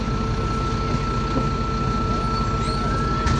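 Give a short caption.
Inside a MAZ 203 city bus.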